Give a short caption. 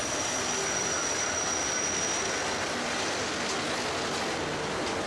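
An SBB Re 10/10 locomotive pair (Re 4/4 II and Re 6/6) hauls a heavy container freight train slowly uphill past the listener, climbing under load, and the sound swells as it draws near.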